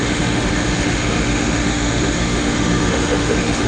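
Whole-body cryotherapy cabin running: a steady rush of liquid-nitrogen-cooled air with a low hum and a faint steady tone under it.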